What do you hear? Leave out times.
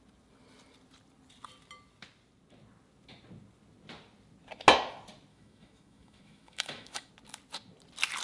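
Hands squishing, pressing and stretching slime over small foam beads, giving irregular squelching crackles and pops in bursts.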